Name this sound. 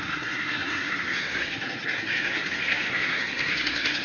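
traffic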